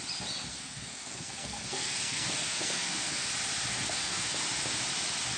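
Grated carrot sizzling as it is tipped into hot ghee in a non-stick kadai, a steady hiss that grows louder about one and a half seconds in, with a few light taps of a wooden spatula.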